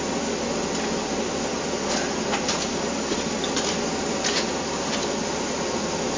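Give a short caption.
Steam hissing from a standing narrow-gauge steam locomotive.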